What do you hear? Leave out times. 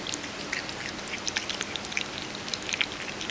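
Ragdoll cat crunching dry kibble.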